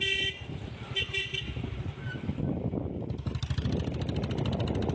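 Motorcycle running on the move with steady engine and road noise. A vehicle horn gives a few short beeps right at the start and again about a second later.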